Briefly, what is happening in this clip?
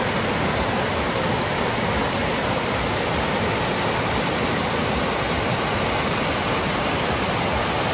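Amicalola Creek's white water rushing down rocky cascades: a steady, unbroken rush of falling water.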